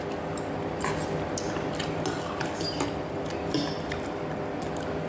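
Eating at a bowl of noodle soup: a few short clicks of wooden chopsticks and a metal spoon against the ceramic bowl, with soft wet sounds of the noodles, over a steady low hum.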